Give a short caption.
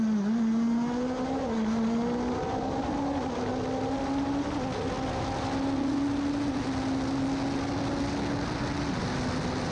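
Open-cockpit sports-prototype race car's engine heard from the cockpit, driven hard.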